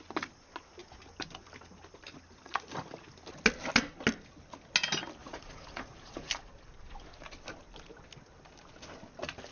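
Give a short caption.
Cooked lobster legs being cut with a knife on a cutting board and broken open by hand: irregular clicks, snaps and knocks of shell.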